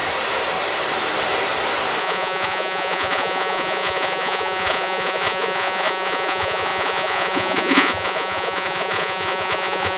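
Bathroom sink faucet running steadily, the stream splashing into the basin and over cupped hands.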